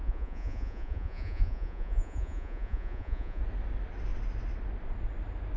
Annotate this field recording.
Ten minute ambience of Reading Buddhist Priory's garden (Spaced pair of Sennheiser 8020s + SD MixPre6)